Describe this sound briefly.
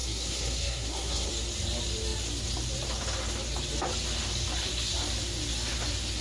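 Metal spoon spreading and scraping shredded lettuce and cilantro along a long sub roll, with a few light clicks of the spoon.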